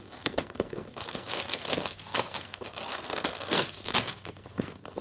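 Clear plastic bag of LEGO pieces crinkling as it is handled and shaken, in a dense run of sharp crackles that is loudest through the middle.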